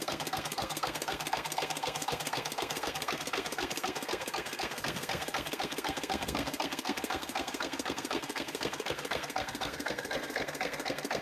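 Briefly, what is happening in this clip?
Single-cylinder Lister CS stationary diesel engine running light with no load, a steady, rhythmic clatter.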